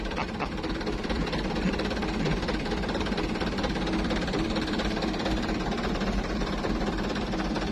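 Truck's diesel engine idling with a steady, rapid clatter.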